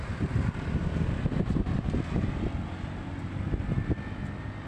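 Road traffic passing on a concrete road: a motorcycle and a small hatchback car driving by close to the microphone, with wind buffeting the microphone.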